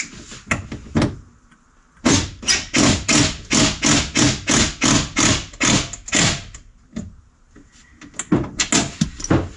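Repeated sharp knocking strikes, as of a hammer or tool hitting the machine's parts. A few knocks come first, then a quick even run of about fourteen at three or four a second, then a few more near the end.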